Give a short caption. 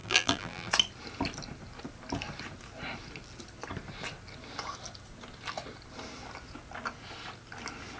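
A person eating saucy barbecue pork.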